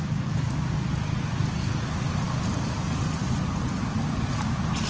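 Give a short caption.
Steady low rumbling background noise.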